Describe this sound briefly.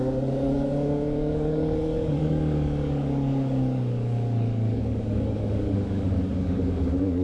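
Honda CB650R's inline four-cylinder engine pulling the bike along, its pitch rising and falling with the throttle.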